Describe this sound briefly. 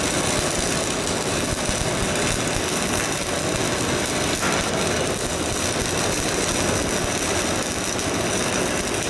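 Shielded metal arc (stick) welding arc crackling steadily as a bead is laid.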